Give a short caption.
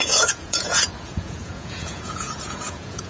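Metal spatula scraping cooked prawn curry out of an iron wok into a stainless-steel bowl.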